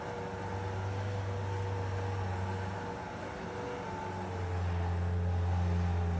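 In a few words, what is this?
skid steer engine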